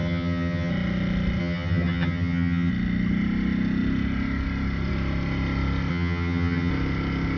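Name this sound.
boat motor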